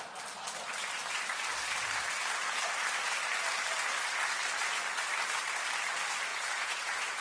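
Theatre audience applauding steadily: dense, sustained clapping from a large seated crowd in response to a punchline.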